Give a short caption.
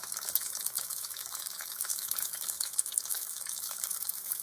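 Chicken pieces deep-frying in hot oil: a steady crackle and sizzle of bubbling oil that eases off slowly.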